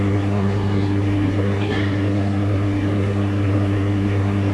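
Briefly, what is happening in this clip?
A steady low hum with several even overtones that stays the same throughout, with a few faint, soft rustles.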